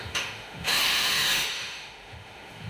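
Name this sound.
power tool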